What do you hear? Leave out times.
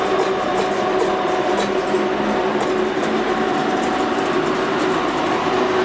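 EP07 electric locomotive hauling passenger coaches past, giving a steady two-tone electric hum that rises slightly in pitch.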